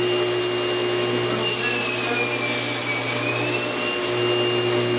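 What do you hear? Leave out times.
Table saw running with a Micro-Kerf 40 thin-kerf blade cutting through a thick hardwood board: a steady motor hum and a high blade whine.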